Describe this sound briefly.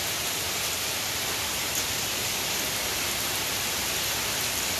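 Steady rain falling: an even, continuous hiss that holds level throughout.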